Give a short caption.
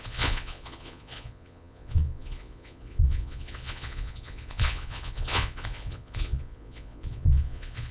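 Foil trading-card pack wrappers being torn open and crinkled by hand, an irregular crackling that goes on throughout, with a few sharp knocks on the table now and then.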